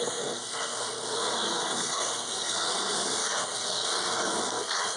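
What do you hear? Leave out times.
A sudsy sponge being squeezed and kneaded by gloved hands in foamy water.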